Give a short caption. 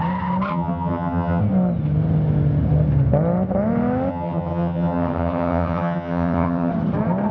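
Nissan drift car's engine revving up and down over and over as the car slides, with tyres skidding and squealing.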